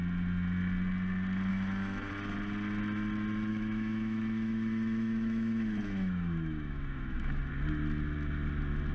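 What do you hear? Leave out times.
Vehicle engine heard from on board while driving along a country road.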